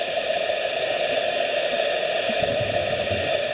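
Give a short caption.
Steady underwater hiss picked up through a camera in a pool, with a low rumble of a diver's scuba regulator exhaling bubbles several times.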